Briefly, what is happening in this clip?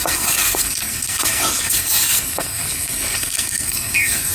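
Cleaver cutting limes into wedges on a thick wooden chopping board.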